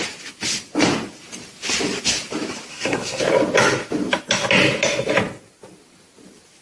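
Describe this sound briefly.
Metal clunks and clicks from the loading lever and weight hook of an oil friction test rig being handled.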